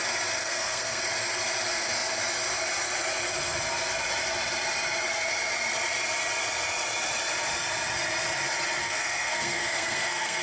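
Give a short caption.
Royal Scot class steam locomotive 46100 hissing loudly as steam blows out from low down beside its wheels and cylinders.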